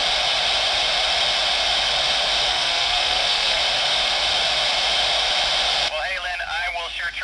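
Steady hiss of an FM ham-radio receiver with no signal on the ISS downlink: the station's transmitter is unkeyed. About six seconds in, the hiss suddenly drops as the ISS keys up, and a voice starts to come through.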